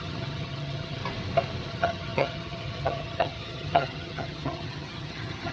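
Metal kitchen tongs clicking and tapping against a nonstick wok while tossing chicken pieces and onion slices, about ten irregular clacks over a steady background hiss.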